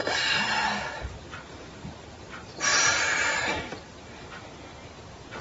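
A woman breathing hard while exercising: three long, hissy breaths about three seconds apart.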